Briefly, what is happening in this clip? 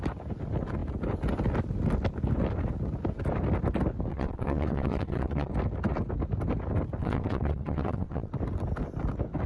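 Wind buffeting the microphone of a camera riding on a moving vehicle. The rush is loud and gusty, with the vehicle's road and engine noise beneath it.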